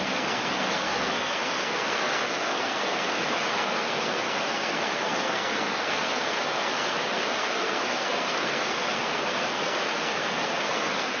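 Steady, even hiss of water, rain or rushing water, with no change in level.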